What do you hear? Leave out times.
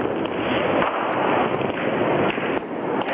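Many fireworks going off at once: a continuous mass of bangs and crackling.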